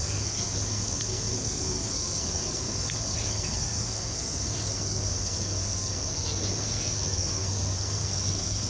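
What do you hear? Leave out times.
Steady high-pitched insect chorus droning without a break.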